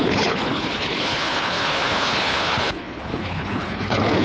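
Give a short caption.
Pickup truck pushing heavy wet slush with a Sno Power F14 front plow blade: a loud, steady rough scraping and driving noise.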